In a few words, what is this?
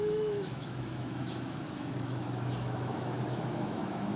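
animal call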